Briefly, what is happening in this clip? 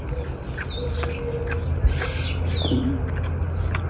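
Small birds chirping over and over over a steady low hum, with scattered sharp clicks from a howler monkey chewing a biscuit close by.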